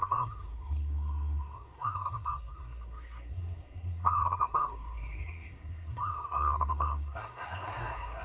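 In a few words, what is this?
zebra dove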